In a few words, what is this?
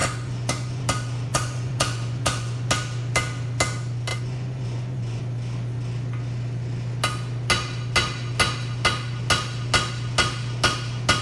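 hammer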